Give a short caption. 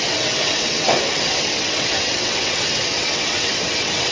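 Hand-cranked duct lift winding up a galvanised sheet-metal duct section: a steady mechanical rattle, with a few sharp metal clanks.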